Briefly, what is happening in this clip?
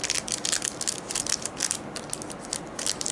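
Small plastic packaging crinkling and rustling in the hands as a fishing lure is handled and taken out, in many short crackles.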